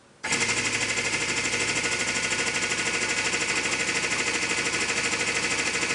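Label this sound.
hydraulic press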